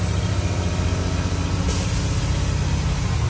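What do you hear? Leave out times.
Fire engine's diesel engine running, heard from inside the cab as the truck pulls out and gets under way.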